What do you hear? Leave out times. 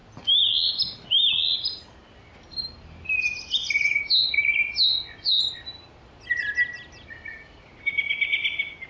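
A songbird singing a long run of short, varied phrases of clear slurred notes and quick trills, with brief pauses between the phrases.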